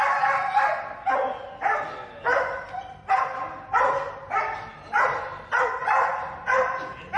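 Border Collie barking over and over in excited greeting, about a dozen barks at roughly one to two a second, each echoing off hard walls.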